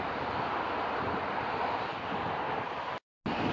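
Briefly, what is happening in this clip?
Red double-deck regional train's coaches running past on the tracks below, with a steady, loud noise of wheels on rails.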